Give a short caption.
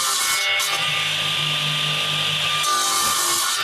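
Electric mitre saw starting up and running.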